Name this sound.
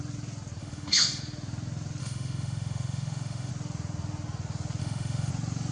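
engine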